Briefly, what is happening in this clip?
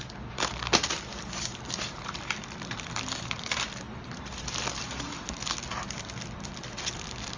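Plastic wrap and brown paper packaging crinkling and rustling in irregular bursts as hands handle and unwrap a parcel, with frequent sharp crackles.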